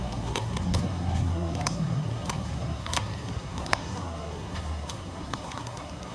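Clear plastic parts of an Evin Daisy wearable breast pump being handled and fitted together: scattered light plastic clicks and taps, the sharpest about three and a half seconds in, over a low rumble.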